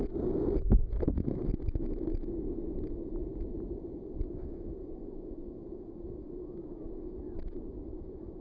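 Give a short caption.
Ocean surf washing and sloshing around a camera held at water level.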